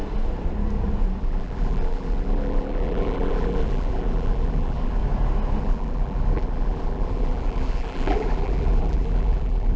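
Jaguar F-Type being driven, heard from inside the cabin: the engine note swells under throttle a couple of times over a steady low rumble of road and tyre noise.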